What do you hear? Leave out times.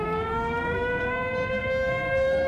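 Civil air-defence sirens wailing, more than one at once, sounded as the three-minute mourning alert: one holds a steady pitch while another slowly sinks.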